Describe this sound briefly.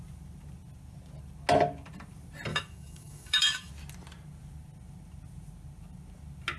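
Sparse metallic clicks and clinks as the change gear and its nut are worked loose and lifted off a Weiler Praktikant lathe's gear train.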